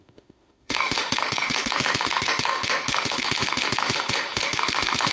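Sig Sauer MPX-K 9mm firing a fast semi-automatic string from about half a second in, at about seven shots a second with one brief break near the end. A steady ringing note carries under the shots.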